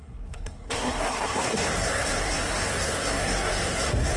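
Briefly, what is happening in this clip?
Audi A4 engine starting.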